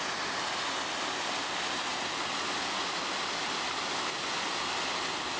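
Waterfall: high, muddy water pouring over stepped rock ledges into a pool, a steady loud rush.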